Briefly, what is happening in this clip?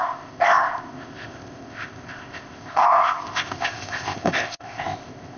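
Hound dogs barking in play.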